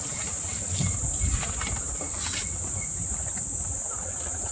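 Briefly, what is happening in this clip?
Steady high-pitched drone of insects, with scattered snaps and rustles of branches as an African elephant bull works his trunk through a thorn tree.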